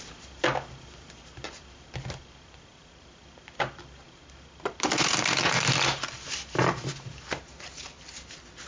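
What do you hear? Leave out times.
Deck of tarot cards being shuffled by hand.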